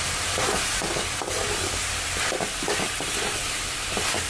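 Cut vegetables frying in oil in a kadai with a steady sizzle, while a ladle stirs them, scraping and knocking against the pan a dozen or so times.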